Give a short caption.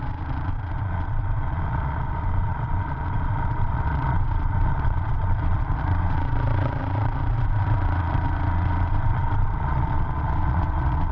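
Motorcycle engine running steadily at cruising speed, with wind noise, heard from on the bike.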